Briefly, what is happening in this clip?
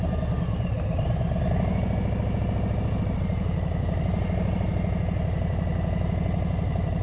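2021 Harley-Davidson Breakout's V-twin engine with aftermarket exhaust pipes, running at a steady low-rpm lope as the bike rolls slowly at walking pace.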